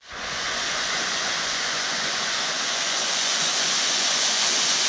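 Waterfall of thin streams pouring down a rock wall into a shallow pool: a steady rush of falling water, cutting in after a momentary gap at the start.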